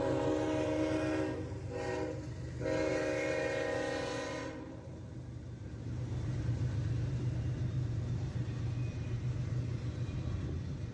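CSX diesel freight locomotive's air horn sounding a long blast, a short one, then a long one that cuts off about four and a half seconds in. Then the steady low rumble of double-stacked intermodal container cars rolling past.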